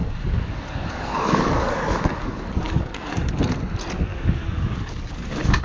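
Wind buffeting the GoPro's microphone over the rumble of a mountain bike's knobby tyres rolling on concrete sidewalk, with scattered clicks and rattles from the bike. There is a louder knock near the end.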